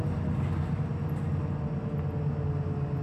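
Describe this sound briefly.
Interior sound of a Wright Pulsar-bodied VDL SB200 single-deck bus on the move: a steady engine drone with a faint transmission whine that drifts slightly down in pitch.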